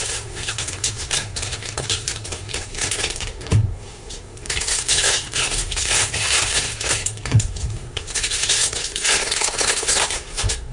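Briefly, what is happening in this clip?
Foil wrappers of Panini Prizm Quick Pitch baseball-card packs crinkling and tearing as they are ripped open by hand, with cards handled and stacked between packs. It comes in irregular spurts with short lulls, over a faint steady low hum.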